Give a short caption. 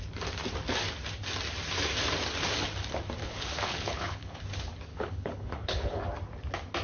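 Black plastic mailer bag crinkling and rustling as it is torn open and handled.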